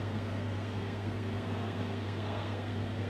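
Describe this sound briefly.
Steady low mechanical hum of room equipment, an unchanging drone with no distinct events.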